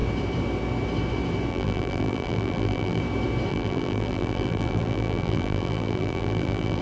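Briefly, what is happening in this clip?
Steady mechanical hum with a thin high whine over it, unchanging throughout.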